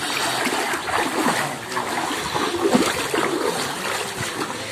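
Shallow floodwater splashing and sloshing, stirred by wading feet and the wheels of a van moving through it, with irregular small splashes.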